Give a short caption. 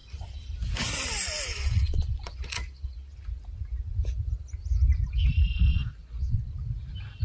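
A fishing cast: a sharp click.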